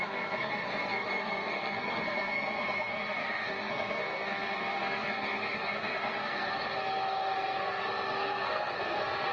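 Live band's amplified drone: several sustained tones that shift slowly over a noisy wash, with no beat.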